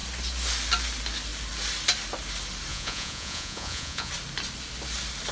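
Chicken pieces sizzling in hot oil in a wok while a wooden spatula stirs them, its scrapes and taps against the pan coming irregularly, roughly every half second to second, over a steady frying hiss.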